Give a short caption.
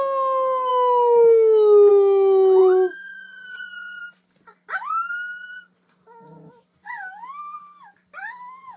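A puppy howling.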